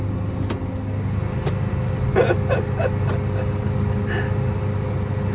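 Combine harvester's engine running steadily, heard from inside the cab, with a few light clicks over it.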